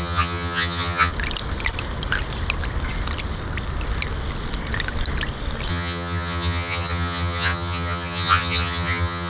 Utena, Lithuania, evening at pipe
6 December 2015